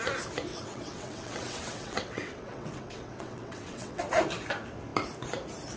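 Long inflated latex twisting balloon rubbed and bent between the hands, giving rubbery rubbing and squeaks, with a cluster of squeaks about three and a half seconds in.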